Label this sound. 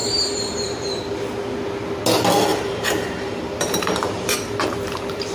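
ladle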